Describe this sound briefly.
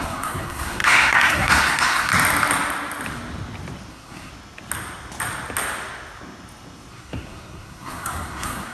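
Table tennis rally: a stream of sharp clicks as the ball hits the paddles and the table.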